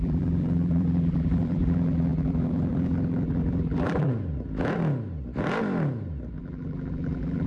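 Suzuki Hayabusa's 1340 cc inline-four idling loudly through an aftermarket slip-on exhaust. About halfway through the throttle is blipped three times in quick succession, each rev rising and falling back, before it settles to a steady idle again.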